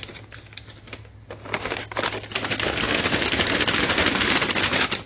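Clear plastic bag crinkling as it is handled and rummaged in: a few scattered crackles at first, becoming a dense, loud crinkling from about one and a half seconds in.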